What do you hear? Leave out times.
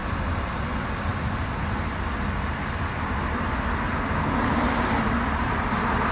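Vehicle engines idling close by, a steady low rumble.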